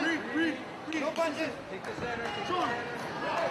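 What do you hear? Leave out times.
Cageside crowd in a gym hall shouting and yelling, many voices overlapping through an MMA bout.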